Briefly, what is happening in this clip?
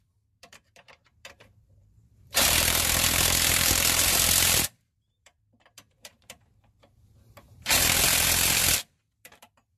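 Cordless impact tool hammering a socket onto the bolts of a front shock absorber's lower mount.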